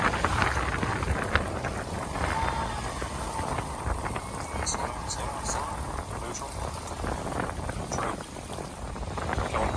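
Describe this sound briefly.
Wind buffeting the microphone aboard a small outboard-powered boat.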